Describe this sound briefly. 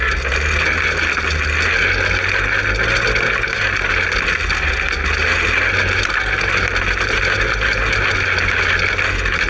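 Manco Helix 150 go-kart's engine running steadily as the kart is driven along.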